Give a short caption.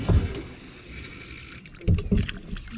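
Handling knocks and thumps against a kayak.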